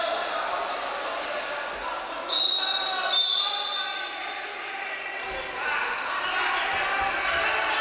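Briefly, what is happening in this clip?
Freestyle wrestlers grappling on a mat in an arena, with coaches and spectators shouting.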